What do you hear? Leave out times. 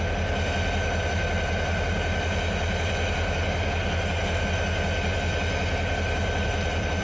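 Diesel freight locomotives passing slowly over a wooden trestle, their engines running with a steady low drone.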